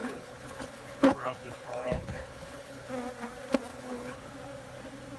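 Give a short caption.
A disturbed colony of Africanized honey bees buzzing in a steady, dense hum, with single bees buzzing close past now and then. Scattered knocks and scrapes from work on the wooden floorboards over the nest cut through it.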